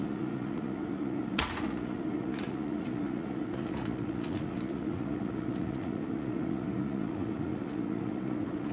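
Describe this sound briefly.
Steady hum of a running air fryer, with a clear held tone.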